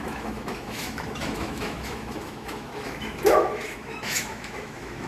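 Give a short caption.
Caged dogs barking.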